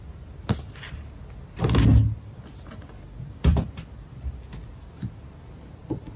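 Tarot cards being handled on a table: a click about half a second in, a short scuffing sound about one and a half seconds in as a card is slid and set down, a tap about three and a half seconds in, then a few faint clicks.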